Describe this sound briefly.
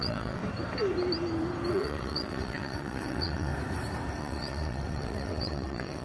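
Outdoor dusk ambience.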